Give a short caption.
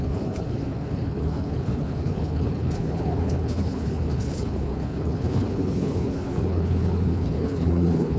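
Car driving, heard from inside the cabin: a steady low rumble of engine and road noise.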